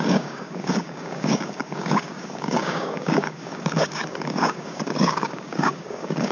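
Footsteps crunching in soft snow at a steady walking pace, about one and a half steps a second.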